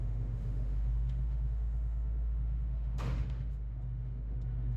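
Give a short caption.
Mercedes-Benz MB-trac 1300's six-cylinder diesel engine running steadily, heard from inside the cab; its note shifts a couple of times.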